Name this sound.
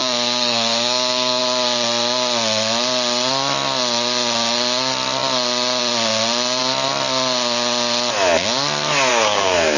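chainsaw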